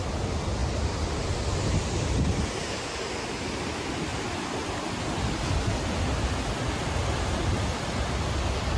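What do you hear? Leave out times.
Steady rushing of a large waterfall running high and fast with brown rainwater, with an uneven low rumble underneath.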